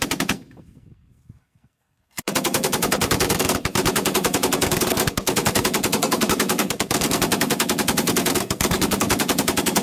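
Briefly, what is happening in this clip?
M240B 7.62 mm belt-fed machine gun firing full-auto.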